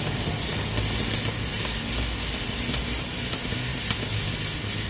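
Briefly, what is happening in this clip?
Aluminium pressure cooker hissing steadily as steam escapes from its valve, the sign that it is up to pressure.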